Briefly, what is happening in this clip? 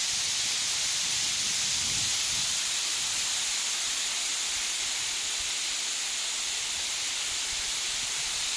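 Water pouring in a broad sheet over a dam's stepped spillway and splashing onto the rock below: a steady, heavy rushing hiss, with a few brief low rumbles mixed in.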